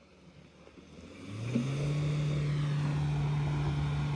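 A vehicle engine revs up hard about a second in and holds a high, steady note, straining to pull a vehicle stuck in deep mud free.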